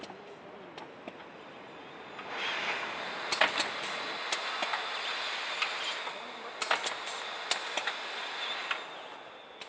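Automatic carton overwrapping machine running: a steady mechanical clatter with sharp clacks, growing louder and hissier from about two and a half seconds in until about eight and a half seconds in.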